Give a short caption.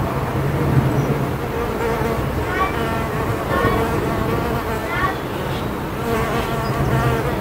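A bee buzzing close by as it flies over and lands on the potting soil.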